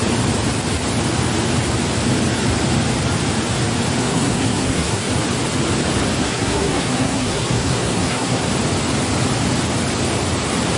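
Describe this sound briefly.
Steady, unbroken rush of a waterfall and river water over rocks.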